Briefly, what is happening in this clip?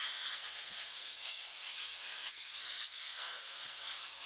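An aerosol can hissing in three bursts as it is sprayed onto a fence energizer's circuit board.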